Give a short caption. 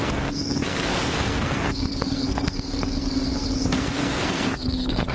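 Bixler RC airplane's electric motor and propeller whining at a steady pitch, broken several times by rushing wind over the onboard camera's microphone.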